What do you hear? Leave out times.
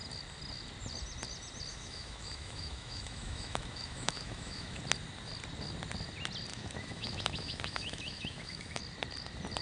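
Insects chirping steadily in a regular high pulsing rhythm, with scattered sharp pops and crackles from burning logs in a wood fire.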